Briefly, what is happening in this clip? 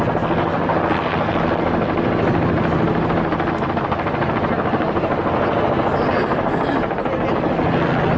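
A loud, steady mechanical drone with a fast flutter, holding even throughout.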